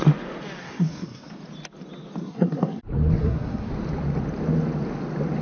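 Water and wind noise around a kayak on the move: a quiet stretch with small handling clicks and one sharp click about one and a half seconds in, then a steady rumble that starts suddenly about two and a half seconds in.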